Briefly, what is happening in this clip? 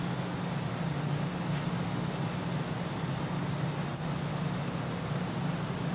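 Steady low drone of the docked ferry Sunflower Murasaki's machinery and ventilation heard on its open deck.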